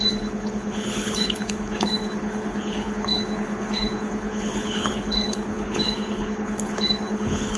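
Photocopier touchscreen beeping as its keys are tapped: short, high single beeps at irregular intervals, one per tap, over a steady low hum.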